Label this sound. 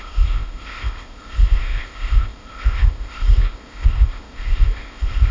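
footsteps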